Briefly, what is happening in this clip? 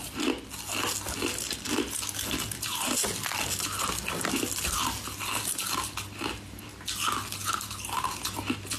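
A person biting off and chewing chunks of snow-like frozen ice, a steady run of crisp, irregular crunches.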